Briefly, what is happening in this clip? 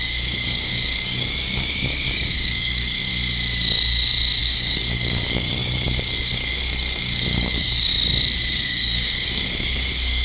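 Colco Apache AH-64 model helicopter in flight, heard close up: a steady high motor-and-gear whine whose pitch dips and recovers a few times with the throttle, over a low buffeting rumble of wind on the microphone.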